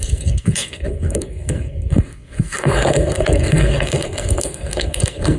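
Cardboard box and packaging being handled and opened: irregular crinkling, scraping and tapping, with a short lull about two seconds in.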